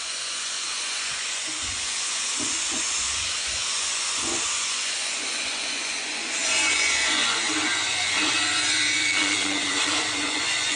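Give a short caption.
Angle grinder with a cut-off disc cutting through the wall of a steel scuba tank: a steady hissing grind over the motor's whine.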